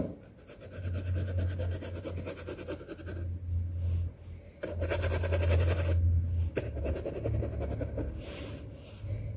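A thick paintbrush scrubbing black acrylic paint onto a hand-held stretched canvas in back-and-forth strokes: a dry, rasping scrape with a low rumble from the canvas. It starts about half a second in and is heaviest a little past the middle.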